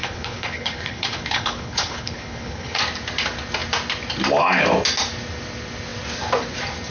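Typing on a computer keyboard: scattered runs of short keystroke clicks as a word is entered into a web search, with a brief voice about four seconds in.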